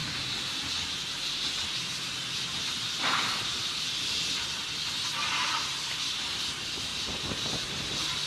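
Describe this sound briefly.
WD Austerity 2-8-0 steam locomotive standing with a steady hiss of escaping steam, broken by a few short sharp sounds.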